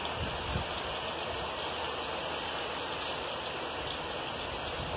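Heavy rain falling steadily: a dense, even hiss. A few soft low thumps come within the first second.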